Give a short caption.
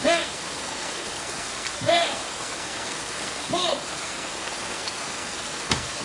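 Heavy rain pouring steadily onto wet ground.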